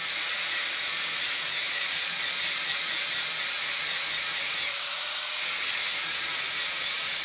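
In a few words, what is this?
angle grinder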